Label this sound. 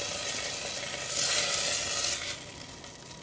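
sizzling sauce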